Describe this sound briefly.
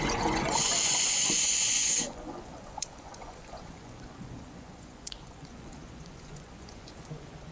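A scuba diver breathing through a regulator underwater.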